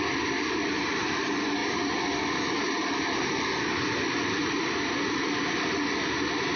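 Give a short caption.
Heavy construction machinery running with a loud, steady drone that does not change, a constant low hum under an even rushing noise.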